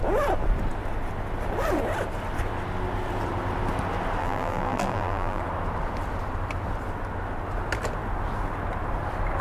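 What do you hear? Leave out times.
Wind buffeting a chest-mounted camera's microphone as a steady low rumble.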